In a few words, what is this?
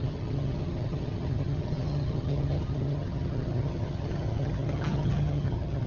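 subway train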